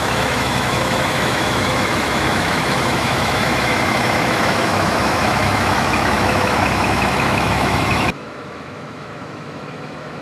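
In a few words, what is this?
truck engine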